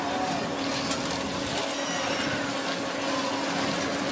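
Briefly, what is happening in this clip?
A spinning carnival tub ride running: a steady motor hum over a constant mechanical rumble.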